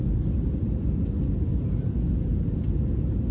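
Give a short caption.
Steady low rumble of engine and airflow noise inside an airliner cabin, heard from a window seat during descent with the flaps extended.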